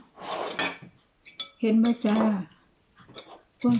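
A metal spoon clinking against dishes: a few sharp, short clinks, one about a second in and two more shortly after, with a couple of faint clicks later.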